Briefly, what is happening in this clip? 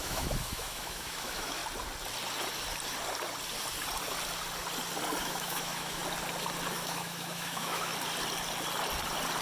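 Small waves lapping on a sandy shoreline, with a steady hiss of water and light wind.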